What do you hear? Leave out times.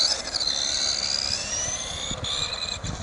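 Electric RC buggy motors (a Nikko Rhino Aero with stock Johnson 540 brushed motors) whining.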